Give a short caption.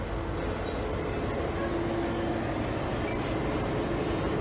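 A freight train of open wagons rolling past with steady wheel-on-rail noise. At its tail a DB class 294 diesel-hydraulic shunting locomotive passes with its engine running.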